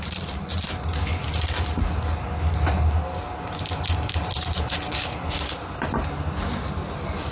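Trading cards and foil pack wrappers being handled: scattered light clicks, scrapes and rustles as the cards are sorted, with a brief squeak about two-thirds of the way through.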